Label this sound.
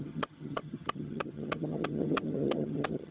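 knife scraping wood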